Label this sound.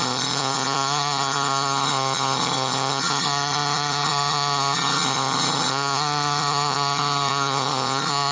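chainsaw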